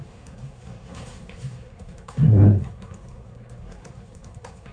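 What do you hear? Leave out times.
Scattered light clicks of typing on a laptop keyboard.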